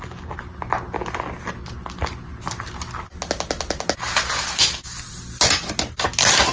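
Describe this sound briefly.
Close-up paper-crafting sounds for journal decorating. Scissors snip paper in runs of quick clicks, and paper and stickers rustle as they are handled and laid down.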